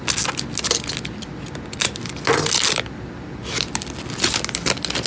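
A trading-card pack wrapper being torn open and crinkled by hand, in three irregular spells of crackling.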